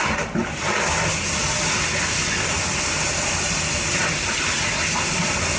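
Kitchen tap running steadily while hands are washed under it, the water starting about half a second in after a few light knocks.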